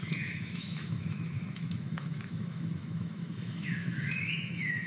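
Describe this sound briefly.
Small wood campfire crackling with scattered sharp snaps.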